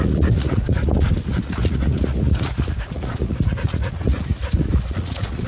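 Footsteps and leash and handling rustle while walking on grass, irregular low thumps, with a goldendoodle panting in the heat.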